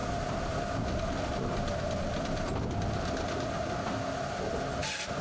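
Automated sawmill machinery running: a steady whine over the continuous rattle and clatter of the log-handling conveyor and saw deck, with a brief hiss about four and a half seconds in.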